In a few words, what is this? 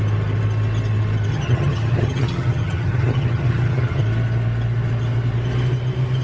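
engine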